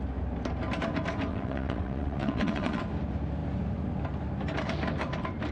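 Kubota mini excavator's diesel engine running steadily, with spells of rapid clanking and rattling from the boom, bucket and swing as it works the soil.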